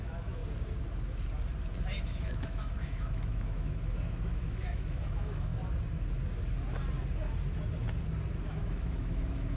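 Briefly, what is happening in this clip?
Motorsport paddock ambience.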